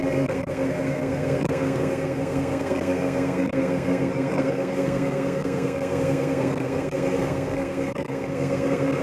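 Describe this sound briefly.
Motorboat engine running steadily at speed while towing a tube rider, a constant even drone, with the rush of churning wake water underneath.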